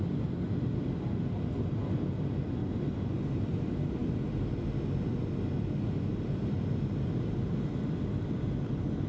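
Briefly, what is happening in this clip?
Cabin noise of a Boeing 737-800 on approach, heard from a window seat beside the wing: its CFM56-7B26 turbofans and the airflow past the fuselage make a steady, low rumble.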